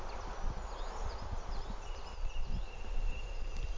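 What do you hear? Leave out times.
Outdoor ambience of a walk: small birds chirping and singing, over the walker's regular footsteps.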